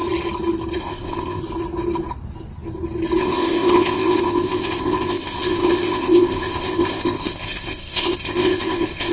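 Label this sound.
draining liquid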